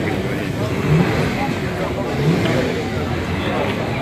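Crowd hubbub: many people's indistinct voices close around, over a steady background din.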